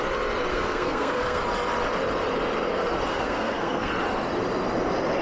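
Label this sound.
traffic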